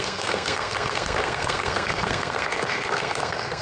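Audience applauding: many hands clapping steadily in a dense patter.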